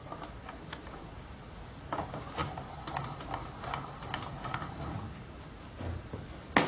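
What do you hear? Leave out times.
Irregular metallic clanks and clicks as parts are handled on a metal lathe's compound slide: the tool post is loosened and taken off, and an electric drill is set into its steel-and-aluminium mount.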